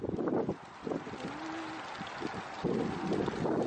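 Gusts of wind buffeting the phone's microphone outdoors, coming in irregular rumbling bursts. The bursts are strongest near the start and again in the last second or so.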